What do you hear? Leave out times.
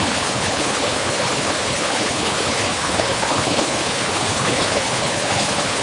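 Steady rush of flowing river water.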